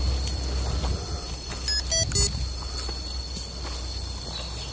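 Footsteps on a dry dirt trail, with a steady high drone of forest insects behind them. Two short high-pitched chirps come about two seconds in.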